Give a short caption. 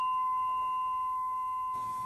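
A single struck bell tone ringing out and slowly fading, a clear main pitch with fainter higher overtones that die away sooner.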